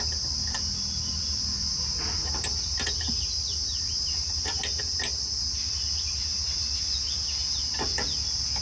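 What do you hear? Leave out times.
Steady high chirring of crickets over a low steady hum.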